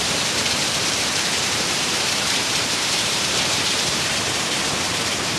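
Underground cave waterfall: water falling steadily and splashing onto rocks in an even, unbroken hiss.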